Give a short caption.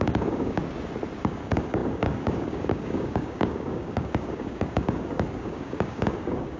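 Aerial fireworks bursting overhead: a rapid string of sharp bangs and crackles over a rumbling echo.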